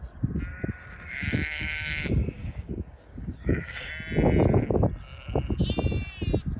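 Aberfield sheep, ewes and lambs, bleating: three high-pitched bleats, the first the longest. Underneath runs a low, gusting rumble that is loudest around the middle.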